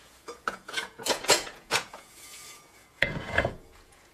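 Kitchen handling sounds on a wooden cutting board as julienned radish strips are gathered up: a run of short scrapes and clicks, then a heavier, deeper knock about three seconds in.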